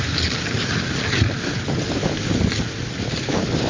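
Dog sled runners sliding over packed snow with a steady rushing hiss, mixed with wind buffeting the microphone.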